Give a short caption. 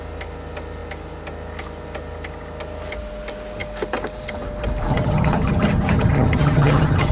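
In the cabin of an electric Citroën Berlingo.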